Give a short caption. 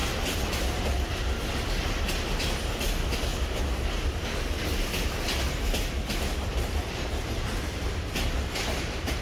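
New York City subway train (an Astoria-line N train) pulling out of an elevated station, its motors whining upward in pitch as it gets under way.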